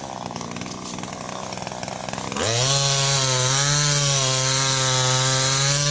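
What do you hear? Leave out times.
Small 25cc top-handle chainsaw cutting mango branches, repeatedly revving up to full throttle and dropping back to idle between cuts.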